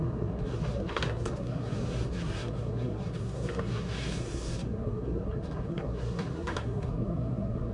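White paper inner sleeve of a vinyl LP rustling and scraping as the record is slid against it, for the first half. A few short rustles and light clicks follow near the end, over a steady low background hum.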